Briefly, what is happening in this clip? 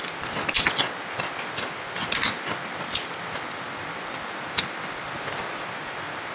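Metal spoon clicking and scraping against a paper cup of rolled ice cream: scattered sharp clicks and short scrapes.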